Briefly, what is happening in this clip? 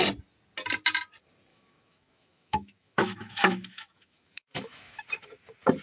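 Bamboo being cut with a machete blade worked back and forth like a saw.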